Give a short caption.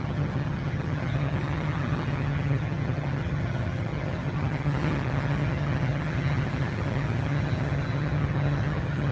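Steady street traffic noise: a continuous low rumble of passing motor vehicles, with voices mixed in.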